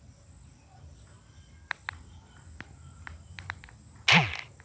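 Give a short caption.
Rural outdoor ambience with birds calling.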